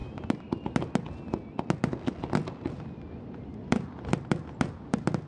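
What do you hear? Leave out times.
Wide star mine fireworks barrage.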